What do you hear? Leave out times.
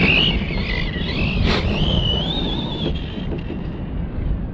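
Redcat Kaiju 1/8-scale electric monster truck's Hobbywing brushless motor whining as it is driven on 6S, the pitch wavering with the throttle.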